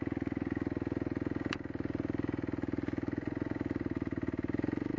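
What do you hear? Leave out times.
Kawasaki KX250F's single-cylinder four-stroke engine running steadily as the dirt bike is ridden, with scattered sharp knocks and rattles.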